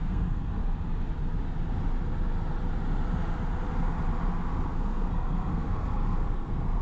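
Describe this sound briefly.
A tractor engine running steadily and loudly, with a deep, even hum that holds the same pitch throughout.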